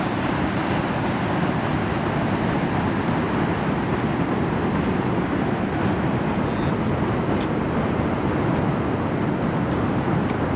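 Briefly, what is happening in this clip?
Loud, steady rush of the Horseshoe Falls at Niagara, thousands of tonnes of water pouring into the gorge, an even roar with no let-up.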